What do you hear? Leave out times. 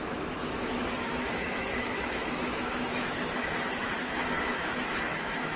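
Noodle making machine running steadily, an even mechanical whir with a faint steady hum.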